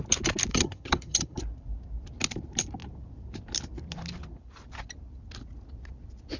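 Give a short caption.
Hand tools and metal parts clicking and clinking on a golf cart motor's end cap during reassembly.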